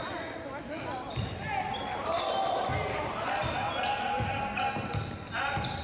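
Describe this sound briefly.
Basketball game in a reverberant gym: a ball bouncing on the hardwood floor amid the echoing voices of players and spectators.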